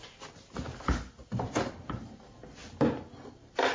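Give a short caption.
Scattered knocks, clicks and rubbing as the air box is worked loose by hand from the engine of a 1992 Ski-Doo Mach 1 snowmobile.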